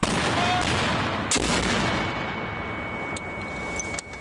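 Mortar firing: the round dropped down the tube goes off with a sudden loud blast a moment in, followed by a long fading rumble and another sharp bang about a second later.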